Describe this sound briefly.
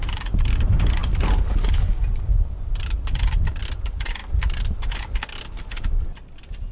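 Hand come-along ratcheting in quick runs of clicks as it is cranked to stretch woven-wire fence tight against a steel T-post.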